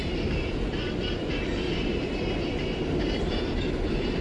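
New York City 6 subway train heard from inside the car, running at speed through a station without stopping: a steady rumble of wheels on the rails with a faint high ringing over it.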